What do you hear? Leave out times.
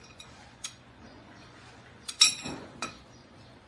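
Metal tubes and steel bars of a footrest frame clinking and ringing as they are handled and fitted together.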